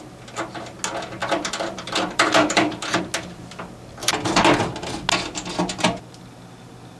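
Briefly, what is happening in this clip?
A motherboard being set into a steel PC case and screwed down with a screwdriver: irregular clatter and scraping of the board, screws and metal case.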